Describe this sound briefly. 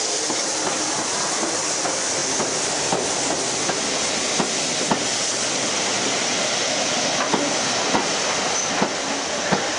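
Railway train running along the track: a steady running noise with irregular clicks and knocks from the wheels passing over the rail joints.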